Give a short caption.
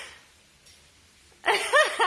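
A small child's voice: three short high cries.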